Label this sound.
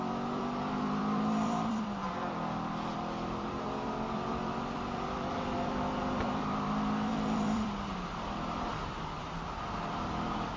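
car engine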